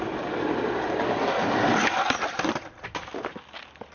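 Skateboard wheels rolling loudly on rough asphalt, then a clatter of the board and impacts about two and a half seconds in as the skater slams.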